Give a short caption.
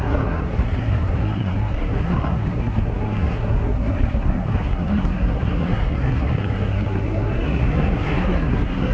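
Yamaha MT-07's parallel-twin engine through an Akrapovic 2-into-1 carbon exhaust, heard from the rider's seat under way. The engine note rises in pitch several times as the bike accelerates.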